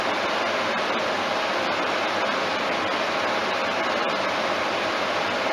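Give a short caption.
Steady road and tyre noise with wind rush, heard inside a car cruising at highway speed, about 85 km/h.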